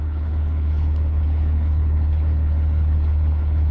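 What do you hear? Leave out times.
A vehicle engine idling: a steady low rumble with a faint hum of even tones above it.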